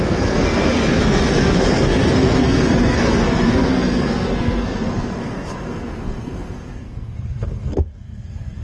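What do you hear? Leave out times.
An ÖBB passenger train runs past close by, its wheels rattling on the rails.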